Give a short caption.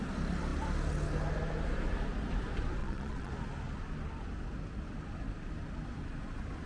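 Road traffic noise: a steady low rumble of passing cars.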